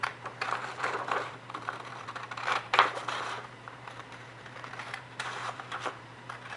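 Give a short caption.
Scissors cutting through a sheet of 80 g/m² paper in a series of snips with paper rustling, over a steady low hum.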